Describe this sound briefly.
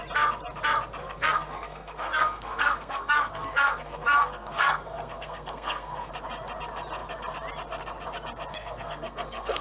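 Wild birds calling.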